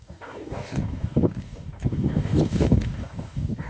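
Wind buffeting the microphone over water splashing in a shallow river, with louder surges about one and a half seconds in and again between two and three seconds.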